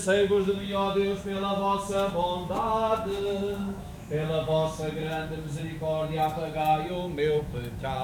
cemetery, Castelo de Santiago do Cacém, Portugal - all saints day, celebration
at Castelo de Santiago do Cacém, Portugal, christian ritual most probably related to All Saints day, lots of wind on the castl (Sony PCM D50, DPA4060)